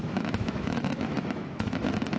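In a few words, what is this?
fireworks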